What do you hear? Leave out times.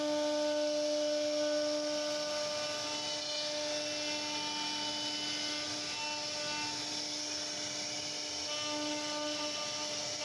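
CNC router spindle running steadily as its bit routs a scroll carving into a wooden board.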